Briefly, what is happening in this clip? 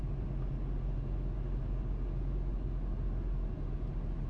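Old Jeep Cherokee XJ driving at low speed, a steady low engine and road rumble heard from inside the cab.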